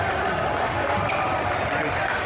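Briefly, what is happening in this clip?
Basketball game in a large, echoing gymnasium: the ball bouncing on the court amid a steady din of indistinct voices from players and spectators.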